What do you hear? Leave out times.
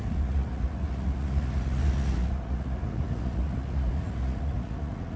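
A car driving at road speed, heard from inside the cabin: a steady low rumble of tyres and engine with a faint steady hum.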